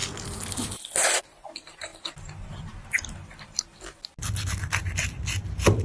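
Crisp crackling of flaky puff pastry being broken apart, then, about four and a half seconds in, a second stretch of crunching from the crisp breadcrumb crust of a fried cutlet.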